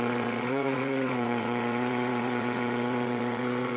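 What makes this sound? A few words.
fire pump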